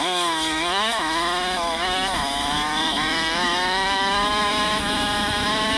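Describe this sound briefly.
Chinese 125cc four-stroke dirt bike engine under way.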